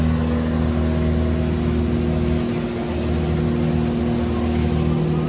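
The engine of an outrigger boat (bangka) running steadily under way: a constant low drone with water and wind noise over it. It dips briefly about two and a half seconds in.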